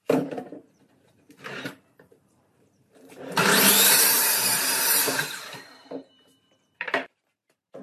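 Sliding compound miter saw spinning up and cutting through a wooden plank for about two seconds, then winding down. Short wooden knocks of the board being set on the bench come before the cut, and of the cut piece being lifted off come near the end.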